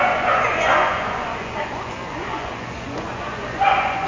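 A dog barking and yipping over a murmur of voices, with a burst of barks in the first second and another just before the end.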